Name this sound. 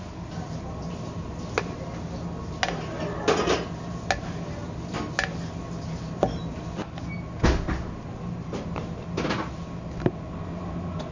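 kitchen utensils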